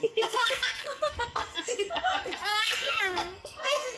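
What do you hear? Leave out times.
Baby laughing in repeated bursts.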